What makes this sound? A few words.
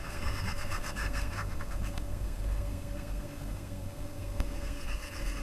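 pencil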